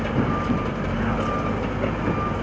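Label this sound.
backhoe loader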